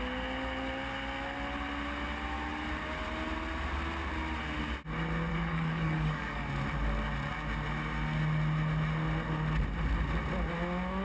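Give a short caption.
Race car engine heard onboard at racing speed.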